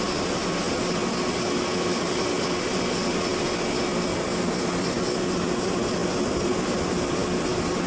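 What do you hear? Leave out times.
Air-conditioning unit running: a steady fan and motor hum with a few steady tones.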